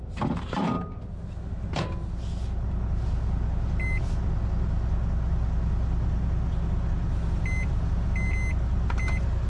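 Microwave oven being loaded and set: a little clatter as the food tray goes in, the door shut with a knock about one and a half seconds in, then short keypad beeps, one about three and a half seconds in and a quick run of three or four near the end. A steady low drone runs underneath.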